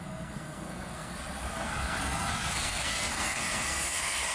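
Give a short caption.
Electric multiple-unit passenger train running through the station at speed without stopping.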